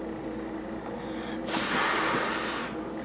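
A child blowing out two birthday candles: one long puff of breath, strong at first and trailing off, a little under one and a half seconds in.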